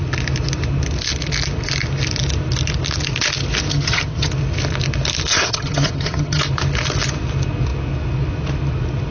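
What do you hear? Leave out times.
A foil pack of football trading cards being torn open and its wrapper crinkled: a run of crackling rips and rustles.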